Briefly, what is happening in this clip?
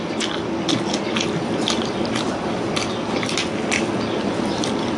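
Close-up mouth sounds of a man eating biryani rice and chicken curry by hand: chewing with many short wet clicks and smacks, along with his fingers squishing and mixing the rice on a metal plate.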